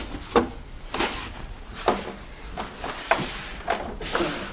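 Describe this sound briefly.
Cloth rubbing and scrubbing over a hard surface in quick, irregular strokes.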